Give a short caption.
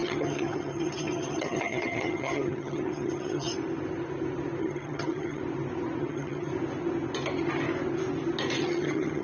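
Water being poured into a large stainless steel cooking pot of chicken, with scattered metal clinks and knocks of the pot, over a steady low hum.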